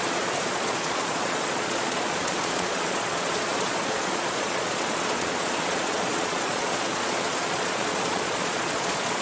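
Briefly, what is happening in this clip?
Rain falling steadily: an even, unbroken hiss of drops, with no thunder and no single sound standing out.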